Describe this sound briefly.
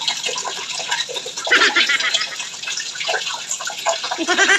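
An egg-yolk and olive-oil mixture being stirred in a glass tumbler: rapid light clicks of the stirrer against the glass with a wet swishing, broken a few times by brief high-pitched sounds.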